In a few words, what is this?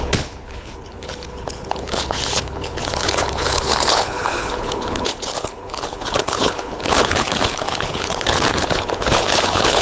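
paper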